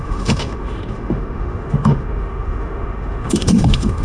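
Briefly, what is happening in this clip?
Scattered clicks and knocks of gear being handled aboard a kayak.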